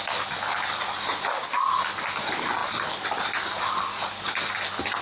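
Night animal sounds: a scatter of sharp, irregular clicks, with a short call about one and a half seconds in and another about three and a half seconds in, over a faint steady low hum.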